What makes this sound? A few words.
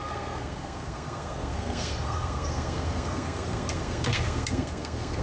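wire strippers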